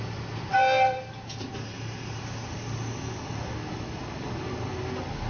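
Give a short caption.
Diesel railcar engine running with a steady low hum as the car rolls slowly through a station.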